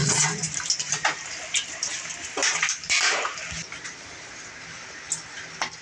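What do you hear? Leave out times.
A ladle stirring a thick chicken and vegetable stew in a metal wok.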